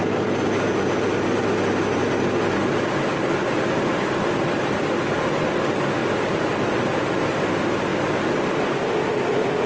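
Steady rushing cabin noise of a Canadair Regional Jet in flight, from airflow and engines, with a faint low hum that fades out about two and a half seconds in.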